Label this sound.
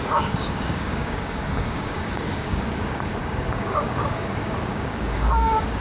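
water bird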